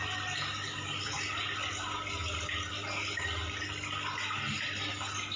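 Aquarium water running and bubbling steadily, with a few small drips and a low steady hum underneath.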